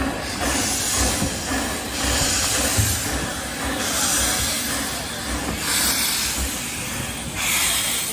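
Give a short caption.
Narrow-gauge steam locomotive hissing steam in repeated bursts over a steady background of the engine at work.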